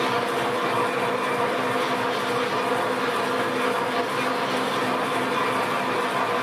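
Metal lathe running steadily, its chuck turning a brass rod while a knurling tool rolls a knurl into it under a slow feed: a constant machine hum with several steady tones.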